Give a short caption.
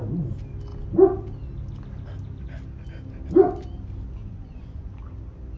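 Dog barking.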